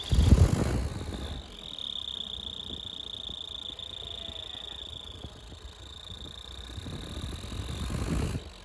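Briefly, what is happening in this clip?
Toyota forklift engine running with an aluminium turbo whistle in its exhaust pipe.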